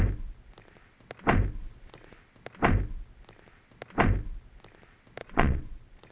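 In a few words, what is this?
car door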